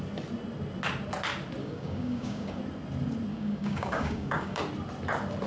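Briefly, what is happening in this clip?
Table tennis ball clicking sharply off rackets and table.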